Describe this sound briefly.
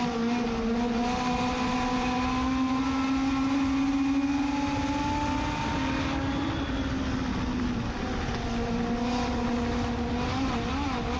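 Legend race car's four-cylinder Yamaha motorcycle engine, heard from inside the cockpit.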